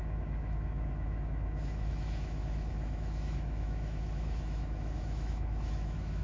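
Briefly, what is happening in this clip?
2019 Acura NSX's twin-turbo V6 running while parked, heard from inside the cabin.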